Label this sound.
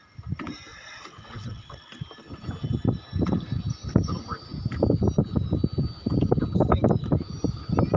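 wind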